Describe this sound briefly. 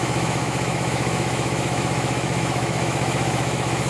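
A band sawmill running steadily, its band blade sawing lengthwise through a large log, over a constant drone from the mill's drive.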